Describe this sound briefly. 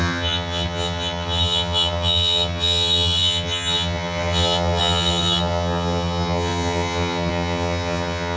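Vehicle horns from a passing protest convoy.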